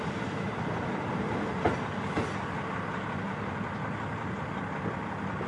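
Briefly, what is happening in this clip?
KiHa 40 diesel railcar under way: the diesel engine drones steadily under the rumble of the wheels on the rails.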